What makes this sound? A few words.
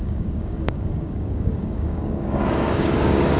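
aircraft engine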